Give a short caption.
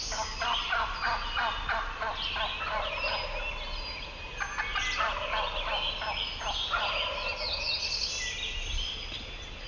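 Wild turkey gobbler gobbling again and again.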